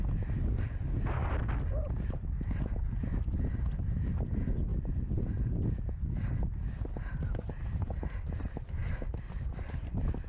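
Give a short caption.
A pony galloping over turf, its hoofbeats under heavy wind rumble on a helmet-mounted microphone.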